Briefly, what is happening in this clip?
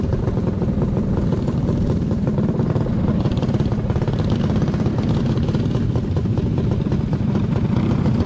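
Onboard sound of a racing kart's Predator 212 single-cylinder four-stroke engine running at a steady, moderate speed while the kart circles slowly under a caution flag.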